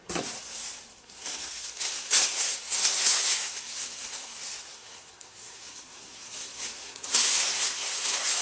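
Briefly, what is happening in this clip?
Stiff brown packing paper being crumpled and rustled by hand into padding, in two long stretches of crackling.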